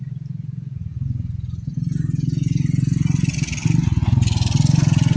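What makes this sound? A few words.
engine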